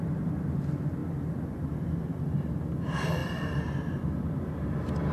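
Steady low engine and road rumble inside a moving car's cabin, with a brief breathy sound, like a sigh, about three seconds in.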